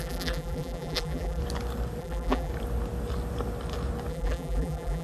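Someone bites into a piece of crusty bread with a short crunch at the start, then chews with a few faint crackles, over a steady low hum.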